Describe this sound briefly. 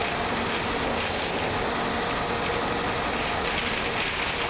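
Interior ride noise of an Ikarus 280.03 bus under way: its diesel engine running loudly, the note rising and falling as the bus pulls through the gears of its manual gearbox, over constant road and body noise.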